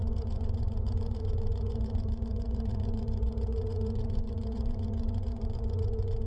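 Chevrolet S-10 pickup's engine running at a steady, unchanging speed as the truck rolls along, an even hum over a heavy low rumble.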